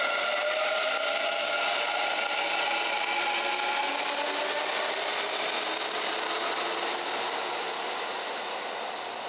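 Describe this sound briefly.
Kintetsu 9020 series electric train pulling away from an underground platform.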